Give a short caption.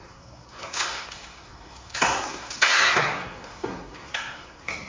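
Wooden shipping crate being pulled apart by hand: a string of short, irregular scraping and knocking noises from the wooden frame.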